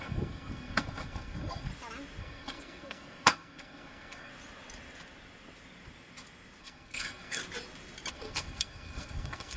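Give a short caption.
Bricklaying work: a steel trowel scraping and working mortar on a spot board, with a run of short scrapes and sharp taps and clicks of the trowel against mortar and brick.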